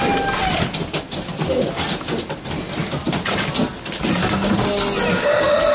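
Domestic pigeons cooing softly in a loft, with a few scattered clicks and rustles.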